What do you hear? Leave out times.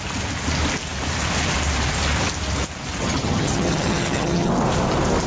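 Heavy rain with thunder rumbling, a thunderstorm recording.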